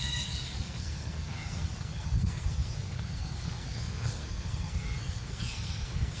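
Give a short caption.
Outdoor forest ambience.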